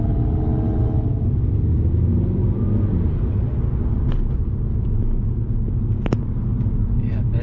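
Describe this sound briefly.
Mini Cooper S (F56) turbocharged four-cylinder engine with an aFe Power Magnum Force Stage-2 cold air intake, running while the car is driven in traffic in its mid drive mode.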